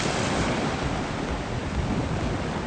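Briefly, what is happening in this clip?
Sea waves washing against a rocky shore, with wind buffeting the microphone.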